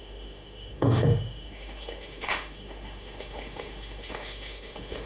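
Ground rice flour poured from a steel tumbler into a mesh sieve and sifted: a faint hiss and rustle of flour on the mesh, with a knock about a second in and a sharp click about halfway through.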